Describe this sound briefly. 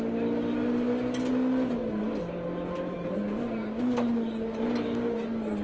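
Mitsubishi Mirage (CJ4A) rally car's engine heard from inside the cabin at full stage pace, its revs climbing through each gear and dropping sharply at shifts and braking, several times over.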